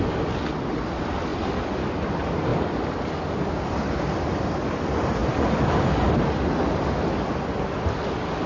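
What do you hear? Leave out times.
Soft ocean waves washing onto a beach.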